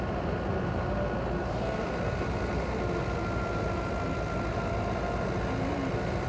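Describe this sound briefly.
Tractor-driven wheat thresher running steadily: a constant engine and machine din with a thin steady whine above it.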